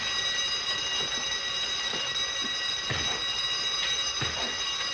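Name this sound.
alarm bell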